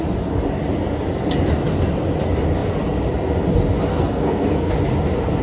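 New York City Subway R211A car in motion: the steady running noise of steel wheels on the rails and the running gear, heard from inside the car.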